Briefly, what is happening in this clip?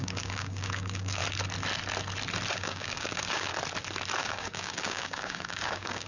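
Clear plastic packaging crinkling and crackling as it is handled, in a dense, irregular run of crackles.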